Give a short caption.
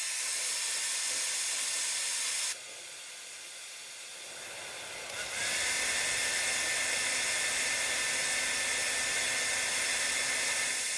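Hair dryer blowing steadily. It grows weaker and stronger a few times, with a thin whine in the stronger stretches.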